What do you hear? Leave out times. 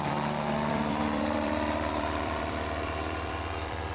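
Paramotor's two-stroke engine and propeller droning as the paramotor flies low past, growing louder and fading again.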